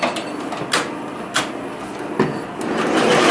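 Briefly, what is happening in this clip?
Tajima commercial multi-needle embroidery machine stitching a placement guide line.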